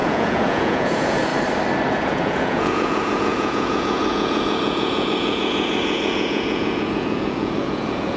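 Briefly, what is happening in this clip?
Scale RC trucks running, with steady diesel-engine sound from their sound modules.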